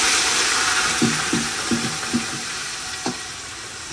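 Onion paste sizzling loudly in hot oil in a large cooking pot, the sizzle gradually dying down. A few short stirring strokes come in the middle.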